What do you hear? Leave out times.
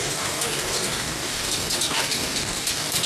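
Hail and rain pelting a lawn, a walkway and parked cars: a dense patter of small impacts.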